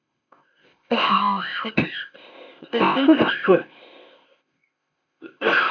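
A man coughing and clearing his throat in three loud, harsh bouts, a smoker's cough right after a drag on a cigarette.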